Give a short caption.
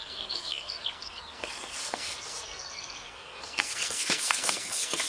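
Small songbirds chirping and singing over an open-air background.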